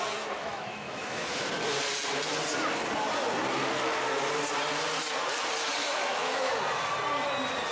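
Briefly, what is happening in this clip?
Dirt bike engines revving during freestyle motocross jumps, mixed with crowd noise and voices.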